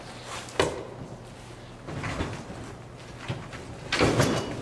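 Large cardboard box being pulled open and handled: scraping and rustling cardboard with a sharp knock just under a second in, and the loudest rough scrape about four seconds in.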